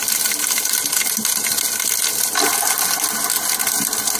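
Underwater crackle: a dense, irregular patter of sharp clicks with a faint steady hum beneath.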